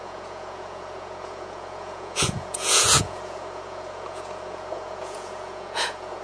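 Short breathy sounds of a person, like sharp breaths or sniffs: two close together about two seconds in, the second longer, and a brief one near the end, over a faint steady hum.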